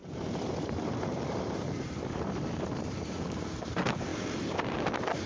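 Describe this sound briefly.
Wind buffeting the microphone over a motorcycle's engine and tyres running on a dirt and gravel road, a steady rush of noise.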